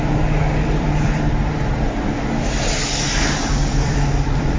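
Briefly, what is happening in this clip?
BMW E39 535i's V8 engine and road noise while the car drives at a steady speed.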